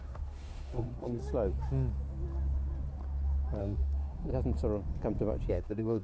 Walk Three: Wet part of the valley
Plymouth, UK, 4 October 2010